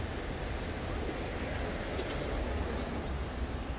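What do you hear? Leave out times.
Steady city street ambience dominated by a low rumble of road traffic.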